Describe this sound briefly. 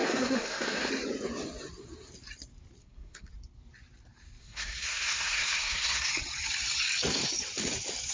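Steel hand trowel scraping across wet, fresh concrete as a slab is finished by hand. There are three long stretches of scraping with quiet gaps between them.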